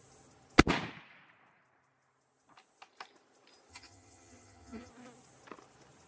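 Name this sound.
rifle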